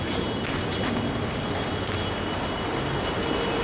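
Footsteps of people walking, with a few light clicks and scuffs over a low rumble of handling noise.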